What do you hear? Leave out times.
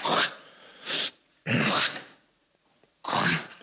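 A person breathing in loud, forced gasps and huffs, about eight separate breaths at uneven intervals.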